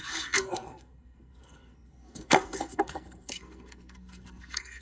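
Small hard plastic and ceramic parts clicking and scraping as a hand works inside the opened housing of a Grundfos Scala2 pump at its shaft seal. There is a scraping rustle in the first second and scattered clicks, the sharpest two about two and a half and three seconds in.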